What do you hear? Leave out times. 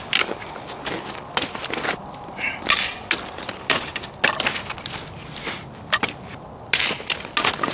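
Dead, dry branches snapping with sharp, irregular cracks as they are broken off a fallen dead tree by hand.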